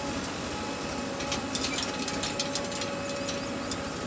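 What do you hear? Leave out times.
Diesel engines of a JCB 3DX backhoe loader and a farm tractor running steadily.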